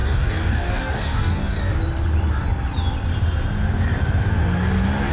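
A bird chirping in a quick run of short high notes, about four or five a second, over a steady low rumble; the chirping stops about halfway through.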